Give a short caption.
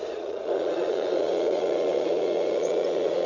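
Radio-controlled CAT 953C track loader model running: a steady mechanical noise from its motors and drivetrain that grows louder and eases off several times as it drives and works its bucket, with a few brief short whines now and then.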